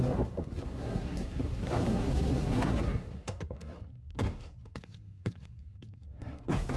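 A thud, then a rushing noise that swells for about three seconds and stops. Then heavy footsteps from a barefoot walker: about six thuds, roughly half a second to a second apart.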